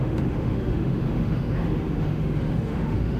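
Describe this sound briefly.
Car driving on a wet road, heard from inside the cabin: steady engine hum and tyre noise.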